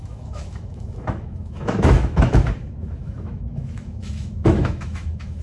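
Hard plastic modular toolboxes (Milwaukee Packout) knocking and thudding as they are handled and set down: a cluster of heavy thuds about one and a half seconds in and one sharper knock near the end.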